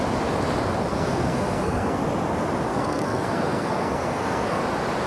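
Ocean surf: waves breaking close by and foamy wash running over the sand, a steady rushing noise.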